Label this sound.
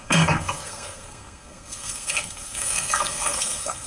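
pouring sugar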